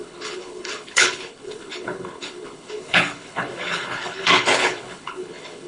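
Scattered sharp clicks and knocks of eating at a table, with a paper towel torn off a standing roll a little past halfway, the loudest sound.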